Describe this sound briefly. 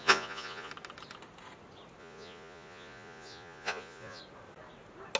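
Metal kebab skewers clinking as they are laid across the rim of a clay charcoal brazier: scattered sharp clinks.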